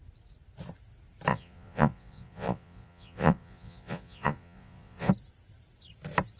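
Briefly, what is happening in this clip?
Chef's knife slicing a red onion on a thick wooden log-round cutting board.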